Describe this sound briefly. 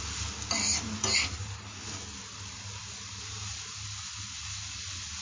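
Cauliflower florets frying in hot oil in a kadai, sizzling steadily.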